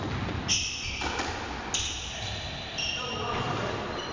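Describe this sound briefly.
Squash rally on a glass-free walled court.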